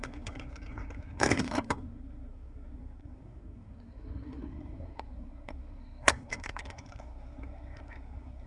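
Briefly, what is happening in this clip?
Small coloured goblet-shaped cups cracking and shattering under a car tyre.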